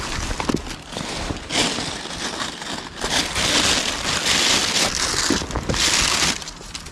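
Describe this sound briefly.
A thin plastic garbage bag rustles and crinkles as it is handled and opened.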